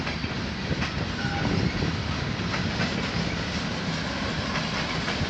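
Covered hopper cars of a CN freight train rolling past at steady speed, steel wheels clicking over rail joints over a continuous rumble.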